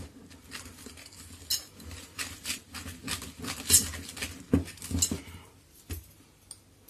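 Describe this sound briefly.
Wire whisk stirring thick cake batter in a glass bowl, flour being worked in a little at a time.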